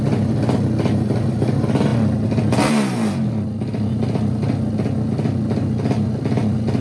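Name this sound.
motorcycle engine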